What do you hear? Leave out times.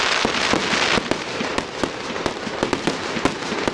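Aerial fireworks display: a rapid, continuous string of pops and bangs from bursting shells and crackling stars.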